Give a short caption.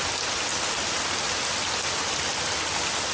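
Steady rain falling, with scattered single drops ticking out sharper and louder now and then.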